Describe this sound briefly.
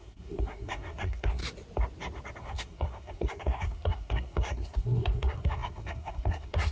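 A stylus nib writing on a tablet's glass screen: quick, irregular taps and short scratchy strokes of handwritten characters.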